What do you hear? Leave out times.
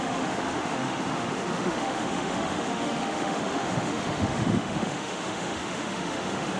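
Steady street noise from motor vehicles.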